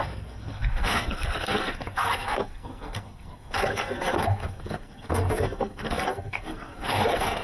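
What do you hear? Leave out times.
Irregular light clicks and rustling from hands handling a Nissan VQ engine's valve timing control (VTC) solenoid during a bench check. The solenoid, which should tick when working, is judged faulty.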